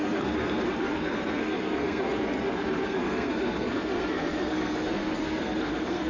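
Model train running along the layout track: a steady rumble of the locomotive's motor and wheels on the rails, with a faint clickety-clack.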